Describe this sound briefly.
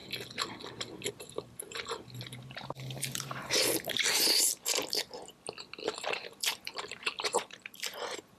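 Close-miked wet chewing, lip smacking and mouth clicks of someone eating sauce-drenched seafood boil.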